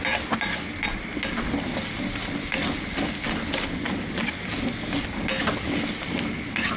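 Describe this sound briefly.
Coffee percolator on a stove, slow to come to the perk.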